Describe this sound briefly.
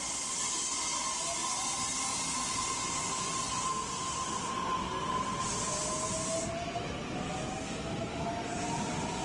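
Osaka Metro 400 series train's Hitachi hybrid SiC-VVVF inverter and traction motors pulling away.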